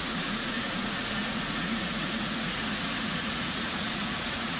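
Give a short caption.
Vibratory bowl polishing machine running, its load of polishing chips and alloy buckles and buttons churning in the bowl: a loud, steady rushing rattle over a constant hum.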